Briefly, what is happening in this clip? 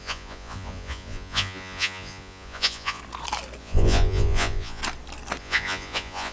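Close-miked chewing and crunching of crispy fried chicken.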